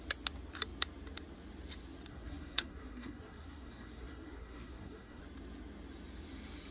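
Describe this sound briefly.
Steady low background rumble.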